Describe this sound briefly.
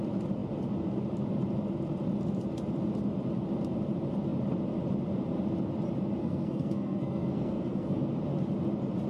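Steady cabin drone of an Airbus A320 taxiing, its CFM56 jet engines at idle.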